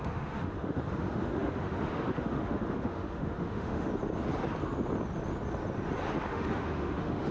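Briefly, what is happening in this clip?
Steady road and wind noise from a Jeep Wrangler driving at road speed. The noise swells several times as oncoming cars pass.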